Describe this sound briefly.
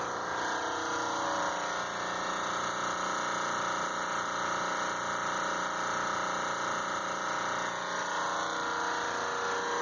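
Large Trane semi-hermetic reciprocating air-conditioning compressors running: a steady, loud mechanical drone with many held tones and no change in speed.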